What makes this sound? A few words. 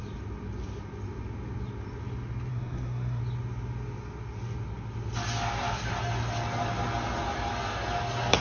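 rooster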